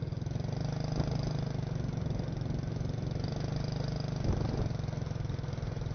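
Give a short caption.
Motorcycle engine running steadily at low speed.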